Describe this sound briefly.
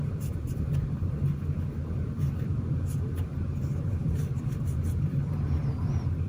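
Brush pen's ink tip stroking across IKEA MÅLA drawing paper: a series of faint, irregular scratches, over a steady low hum.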